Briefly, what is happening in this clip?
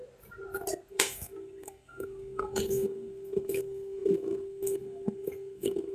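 Tarot cards being shuffled and drawn: irregular light clicks, snaps and rustles of card stock, with a faint steady hum underneath.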